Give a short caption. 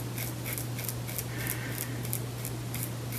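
Edwin Jagger DE89 double-edge safety razor scraping through lathered stubble on the upper lip and chin: faint, rapid scratchy strokes of whiskers being cut, coming in short runs, on the first pass of the shave.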